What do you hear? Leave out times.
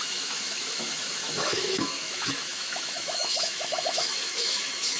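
Kitchen faucet running steadily onto chopped salted napa cabbage in a plastic colander as it is rinsed.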